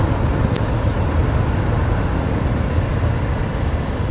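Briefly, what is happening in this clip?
Airbus A380's four jet engines at takeoff power as the airliner climbs away: a steady, deep rumble that slowly fades.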